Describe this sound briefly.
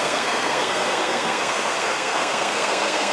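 OO gauge model trains running on a layout.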